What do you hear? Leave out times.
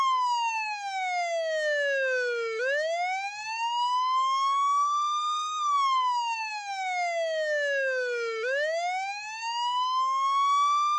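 Police car siren on a wail: one tone rising slowly.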